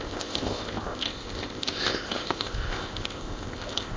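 Footsteps through wet, melting snow: an irregular scatter of short clicks and rustles over a low rumble.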